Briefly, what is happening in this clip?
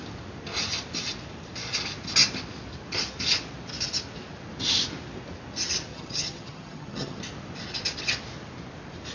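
Felt-tip marker pen scratching on paper in many short, irregular strokes as block letters are written.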